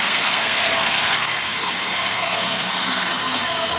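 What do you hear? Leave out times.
Swing-blade sawmill running and cutting a barkless meranti log. A steady machine noise throughout.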